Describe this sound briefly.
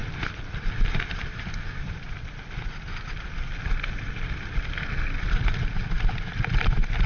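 Giant mountain bike riding fast down a dirt forest trail: tyres rumbling over the ground.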